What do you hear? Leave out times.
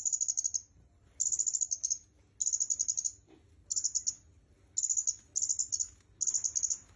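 Kemade kepala merah, a small red-headed flowerpecker, calling over and over.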